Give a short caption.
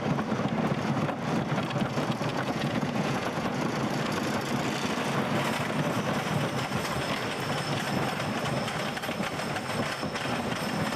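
Wooden roller coaster train rolling onto and climbing the chain lift hill, with a steady rapid clatter of the lift chain and anti-rollback dogs.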